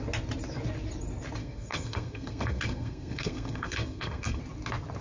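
A stir stick scraping and knocking against the sides of a clear plastic cup as it works a stiff epoxy paste thickened with colloidal silica. It makes irregular sharp clicks and scrapes, a couple or more each second.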